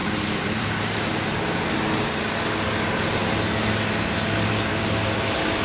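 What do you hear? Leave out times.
Twin-engine jet airliner's engines at takeoff power during the takeoff roll: a loud, steady engine noise with a low, even hum under it, growing slightly louder as the plane comes nearer.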